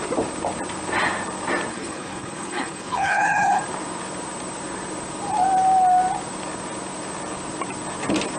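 Domestic cat meowing twice, two short, fairly steady-pitched meows about two seconds apart, the second a little longer. A few light knocks and rustles come in the first two seconds, and a single sharp click near the end.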